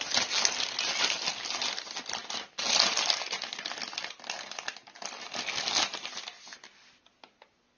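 Plastic potato bag with a mesh window crinkling as it is handled, in dense bouts with a short break about two and a half seconds in. It dies away to a few faint rustles near the end.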